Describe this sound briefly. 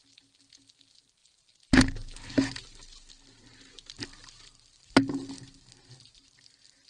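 Underwater sound picked up by a diver's camera.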